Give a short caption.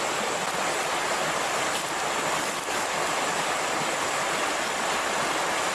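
Stream water rushing over rocks.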